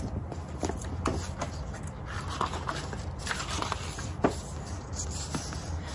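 Paperback picture book being handled, its pages rustling and clicking as they are turned to the next spread, over a faint steady low hum.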